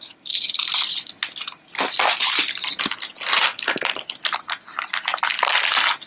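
Thin plastic bag crinkling and rustling in irregular bursts as a necklace is handled and pulled out of it.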